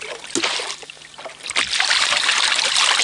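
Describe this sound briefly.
River water being poured and sloshed while washing gravel for gold.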